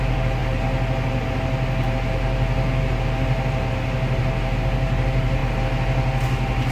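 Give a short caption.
Steady background hum and hiss of room tone, like a fan or mains-powered equipment running.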